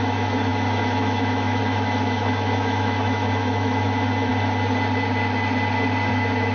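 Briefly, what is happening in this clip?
Milling machine running with a 1/8 in end mill cutting through a small casting: a steady hum with a hiss of cutting.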